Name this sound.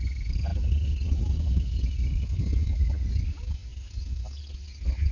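wind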